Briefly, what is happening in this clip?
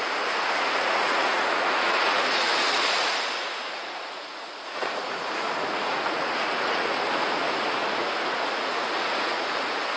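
Surf on a sandy beach.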